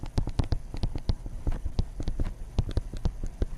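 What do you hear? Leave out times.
Stylus tapping and scraping on a tablet surface while handwriting, a quick, irregular run of sharp clicks and knocks close to the microphone, over a steady low hum.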